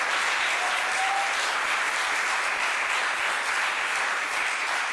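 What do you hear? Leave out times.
Audience applauding.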